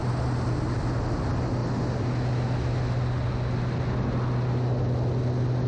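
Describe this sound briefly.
Propeller-driven light aerobatic plane in flight: a steady deep drone of the piston engine and propeller under loud wind rush over the wing-mounted microphone.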